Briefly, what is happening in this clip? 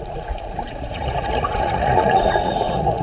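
Underwater recording of scuba divers breathing on regulators.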